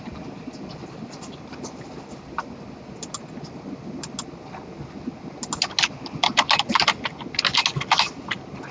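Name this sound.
computer keyboard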